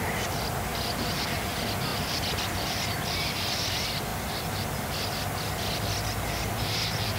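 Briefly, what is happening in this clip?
Sand martins calling at their nesting colony: repeated short, irregular runs of high, scratchy twittering.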